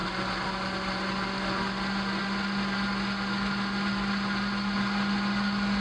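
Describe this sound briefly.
Countertop blender running on a jug of ice, milk and banana.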